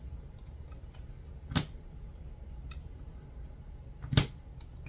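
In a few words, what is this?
craft knife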